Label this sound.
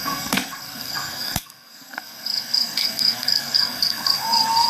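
cricket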